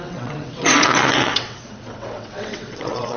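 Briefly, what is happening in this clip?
Handling noise from a scooter hub-motor wheel and its tyre being turned and shifted by hand on a rubber mat: rubbing and light knocks.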